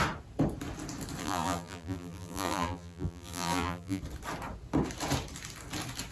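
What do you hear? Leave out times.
Fingers flipping and brushing the reversible sequins on a toy egg's heart patch: faint, irregular scratchy taps and rustles.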